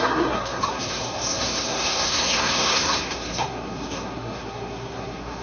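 A metal knock, then water pouring and splashing for a few seconds, loudest in the middle and fading off.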